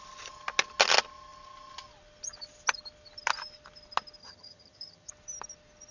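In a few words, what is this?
cordless drill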